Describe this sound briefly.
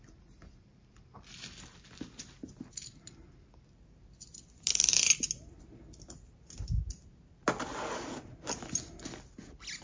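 Paper and a cardboard parcel being handled.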